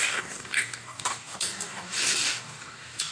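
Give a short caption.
Boiled crawfish being peeled and eaten by hand: shells cracking in a few sharp clicks, and several short hissing sucks at the crawfish, with chewing.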